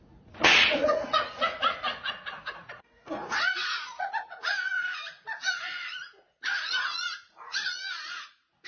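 Someone laughing hard: a quick run of rapid laughs starting about half a second in, then several longer, high-pitched laughs broken by short pauses.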